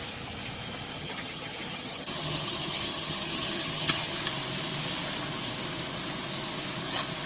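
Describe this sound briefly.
Ramen broth with soft tofu boiling in a cast-iron pan over a gas burner: a steady bubbling hiss.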